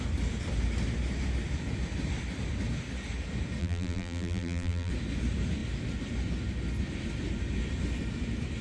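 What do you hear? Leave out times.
Freight train of loaded flatcars rolling past.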